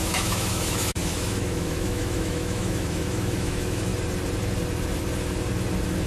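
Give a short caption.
Onions frying in hot oil in a pot, sizzling steadily, with a few clicks from stirring against the pot. A steady low hum runs underneath.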